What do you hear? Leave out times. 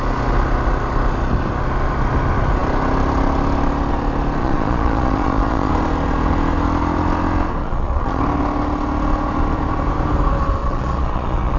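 KTM 525 XC quad's single-cylinder four-stroke engine running under way, its note rising and falling with throttle.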